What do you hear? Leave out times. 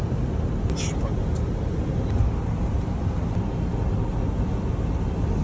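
Road and engine noise inside a moving taxi's cabin.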